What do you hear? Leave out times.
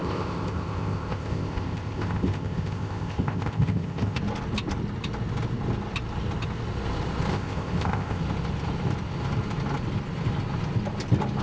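Freightliner M2 106 truck's diesel engine running under way, heard from inside the cab along with road and cab noise.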